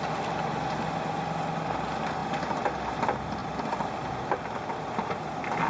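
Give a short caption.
2016 Nissan Rogue running steadily with its front wheel being steered at low speed.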